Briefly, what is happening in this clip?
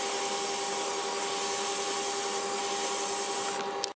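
Handheld butane torch flame hissing steadily while flame-polishing the edge of an acrylic block, played back sped up.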